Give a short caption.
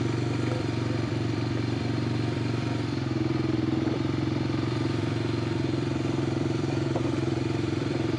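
ATV engine running as the quad is ridden along a dirt woodland trail.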